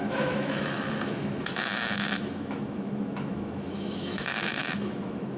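Welding torch firing in two short bursts about two and a half seconds apart, each well under a second long and starting with a sharp snap, over a steady background hum.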